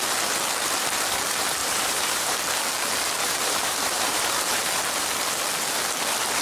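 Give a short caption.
Steady rain falling on a wet surface: an even hiss of many drops, unchanging throughout.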